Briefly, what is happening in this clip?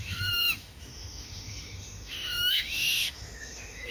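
A bird calling again and again.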